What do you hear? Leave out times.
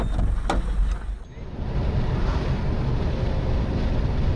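Steady low rumble of tyres and engine heard from inside a moving car on a highway.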